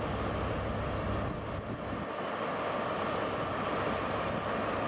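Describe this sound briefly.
A diesel train running close by with loud, steady engine and rail noise.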